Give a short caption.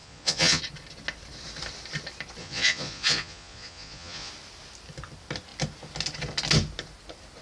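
Irregular clicks and taps of stainless steel screws and fingers knocking against the plastic mounting plate of a shower valve as the screws are fitted by hand.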